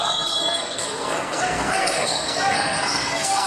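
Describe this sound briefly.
Basketball game in a gym hall: the ball bouncing on the court amid players' and spectators' shouting and chatter, echoing in the large room.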